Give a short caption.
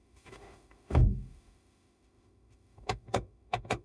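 Hard-plastic clicks and knocks of a Hyundai Kona's interior trim being handled, the sun visor swung and snapped against the headliner.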